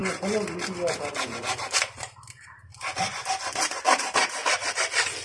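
Hand-held hacksaw blade cutting through a PVC pipe in quick back-and-forth strokes, with a short pause about two seconds in before the sawing resumes.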